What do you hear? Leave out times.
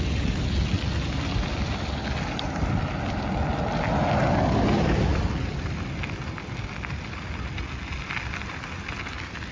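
Wind on the microphone and road noise from a moving bicycle, with scattered small clicks and rattles.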